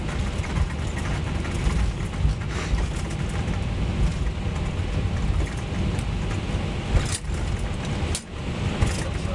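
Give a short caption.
Flight-deck noise of a McDonnell Douglas MD-11F freighter on its landing roll.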